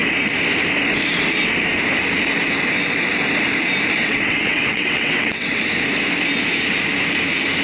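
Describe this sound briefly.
Philippine National Railways train running past: a loud, steady noise of wheels on rails, with a strong high-pitched ringing hiss over the lower rumble.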